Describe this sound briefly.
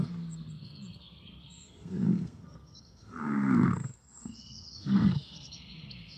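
Bison grunting and bellowing.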